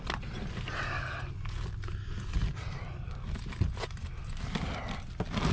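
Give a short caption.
A person crawling over rocks and rubble: irregular scraping, shuffling and clothes rustling, with scattered knocks, over a steady low hum.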